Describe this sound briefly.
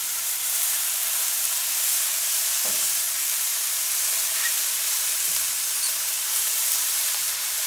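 Sliced mushrooms, onions and red bell pepper sizzling steadily in a hot nonstick skillet while a spatula stirs them.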